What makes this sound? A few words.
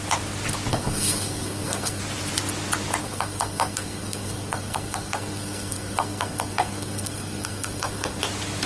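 ink dauber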